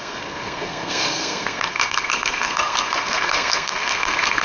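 One person clapping hands, sharp single claps at about three a second, starting a little under two seconds in.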